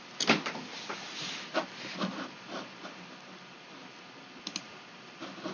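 Irregular clicking and tapping on a computer keyboard over a steady hiss: a run of clicks from about half a second in to around three seconds, a pause, then a few more near the end.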